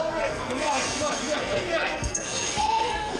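Indistinct voices talking, with a single dull low thud a little past one and a half seconds in.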